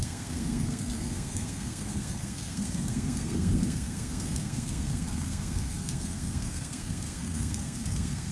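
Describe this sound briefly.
Thunder rumbling over steady rain.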